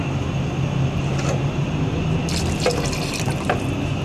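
Onion-tomato paste with mutton sizzling and bubbling in hot oil in a steel pot, a steady hiss, with a few short scrapes of a wooden spoon about two and a half to three and a half seconds in.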